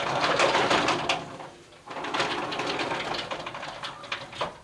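Rainbow lorikeets chattering at close range in two loud, rapid, rattling bursts, the second starting about one and a half seconds in and stopping about four and a half seconds in.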